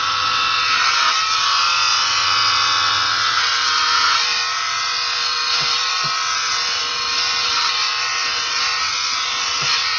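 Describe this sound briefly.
Electric hair clippers running steadily while cutting a boy's short hair, their pitch wavering slightly.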